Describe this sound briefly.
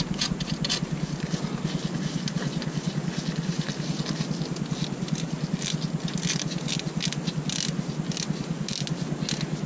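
Nitrile-gloved hands screwing a locking nut onto a threaded rod against a washer and felt polishing disc.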